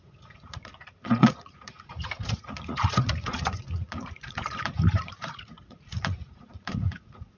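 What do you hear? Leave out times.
Water lapping and slapping against the hull of a small wooden outrigger canoe in irregular splashes.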